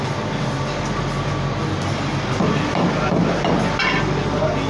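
Butcher's cleaver chopping goat meat on a wooden chopping block: five quick blows, about three a second, starting a little past halfway.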